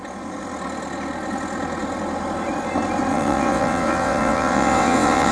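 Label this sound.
level crossing alarm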